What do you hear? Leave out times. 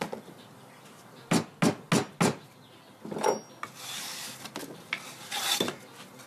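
A metal sand-casting mold flask and hand tools being worked.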